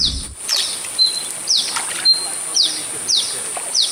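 A bird calling over and over: a sharp, high downslurred note about twice a second, with a short level whistle slipped in between every few notes. A faint steady high tone runs underneath.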